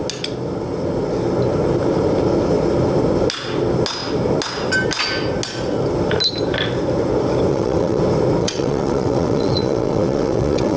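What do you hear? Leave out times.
Hammer blows on a hand-held top tool set on a glowing steel bar on the anvil. They come in irregular bursts of quick metallic strikes with pauses between. A steady low rumble runs underneath.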